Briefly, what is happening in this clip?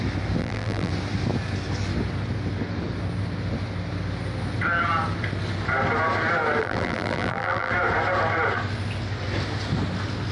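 Steady low drone of a tuna purse seiner's engine and machinery.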